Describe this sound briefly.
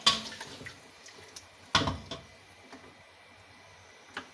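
Wooden spatula stirring meat pieces in a metal pressure cooker pot, knocking and scraping against the pot several times.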